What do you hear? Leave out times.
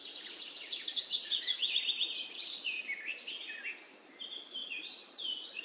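Songbirds singing and chirping.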